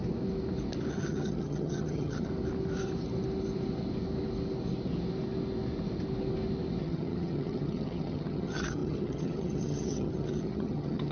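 Airbus A320-family airliner cabin while taxiing: the jet engines at idle give a steady hum with a held tone. A few short scratches and rustles come through close to the microphone.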